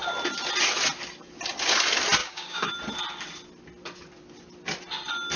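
Wrapping paper and packaging tearing and rustling in several rough rushes as presents are unwrapped, with short high beeping tones about three times.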